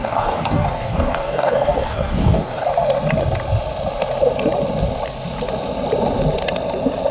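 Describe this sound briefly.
Muffled underwater sound picked up by a submerged GoPro Hero 7's microphone: water sloshing and gurgling around the camera.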